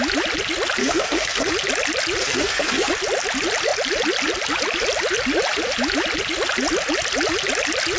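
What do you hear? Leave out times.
Aquarium water bubbling: a steady, dense stream of small bubbles, each a short rising blip, over a constant watery hiss.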